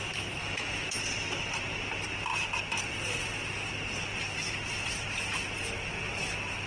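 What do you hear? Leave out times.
A metal spatula knocking and scraping on a flat steel griddle as an egg-wrapped Ramly burger is worked and folded, a series of sharp clicks in clusters over a steady hiss.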